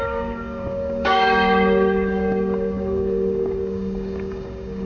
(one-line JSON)
{"title": "lippstadt, churchbells in the evening, footsteps, ducks", "date": "2009-05-07 11:17:00", "description": "eveningtime, churchbells, park walkers passing by in the end ducks on the river\nsoundmap nrw: social ambiences/ listen to the people - in & outdoor nearfield recordings", "latitude": "51.68", "longitude": "8.34", "altitude": "78", "timezone": "GMT+1"}